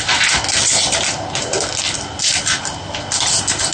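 Foil-paper wrapper of a Maggi shrimp stock cube crinkling as the cube is unwrapped and broken by hand, in a series of short faint rustles, the loudest about two and a half seconds in.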